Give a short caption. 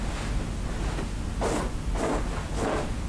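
Bedding rustling and swishing as a duvet is pulled up and smoothed over a bed.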